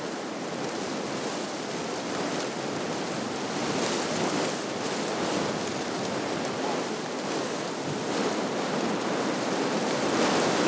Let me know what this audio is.
Sound effects > Natural elements and explosions
gusts on a brush
brush, fifeld-recording, gale, gust, gusts, weather, wind, windy